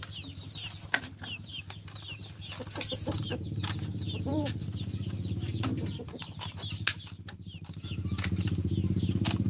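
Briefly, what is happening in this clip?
Plastic container being cut with scissors: irregular snips, clicks and crackles of the plastic.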